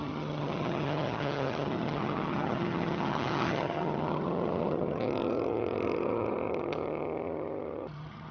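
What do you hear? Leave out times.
Performance cars accelerating past one after another.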